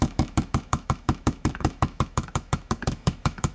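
Rapid, even hammer taps, about seven a second, with a claw hammer on a plastic electrical outlet box, working it into place in the drywall; the tapping stops right at the end.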